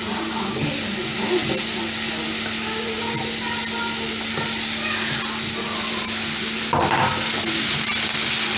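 Chopped onions sizzling in ghee in a stainless steel frying pan as they are tipped in and stirred with a silicone spatula. There is a steady hiss over a faint low hum, a sharp knock about seven seconds in, and the sizzling cuts off abruptly near the end.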